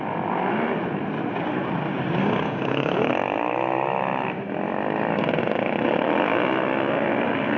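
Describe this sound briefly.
Engines of several racing ride-on lawnmowers revving up and down as they pass, with pitch rising and falling.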